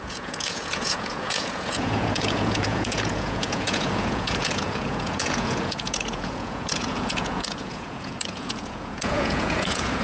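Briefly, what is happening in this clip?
Roller skis rolling on asphalt.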